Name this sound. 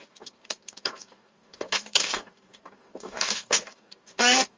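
desoldering gun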